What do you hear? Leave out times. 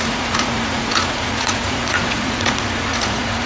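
Uncooked rice grains being crunched between the teeth.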